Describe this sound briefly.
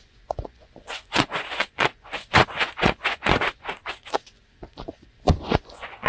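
Fingertips rubbing and scratching inside the ear of a binaural dummy-ear microphone.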